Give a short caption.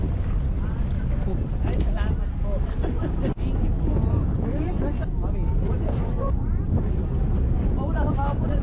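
Wind buffeting the microphone with a steady low rumble, over the indistinct chatter of people around.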